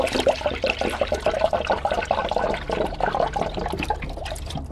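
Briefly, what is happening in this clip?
Water poured from a plastic gallon jug into a spill-free coolant funnel, splashing into the water already in the funnel as the car's cooling system is filled.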